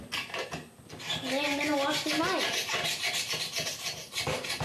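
Close handling noise on a phone microphone: a quick knock, then fingers rubbing and scraping against the mic in a fast scratchy rasp, with a brief hummed voice sound that rises in pitch near the middle.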